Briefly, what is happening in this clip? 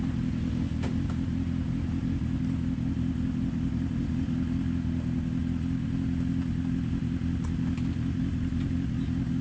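Motorcycle engine idling, loud and steady.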